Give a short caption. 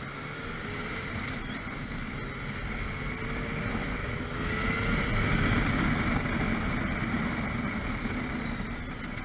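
Road traffic at a city intersection.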